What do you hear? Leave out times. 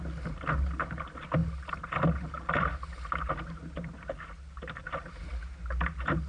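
Choppy waves slapping against a plastic kayak hull, with irregular splashes and knocks over a steady low rumble of wind on the microphone.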